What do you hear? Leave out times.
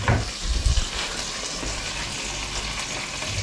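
Smoked bacon sizzling steadily as it fries in olive oil in a pan.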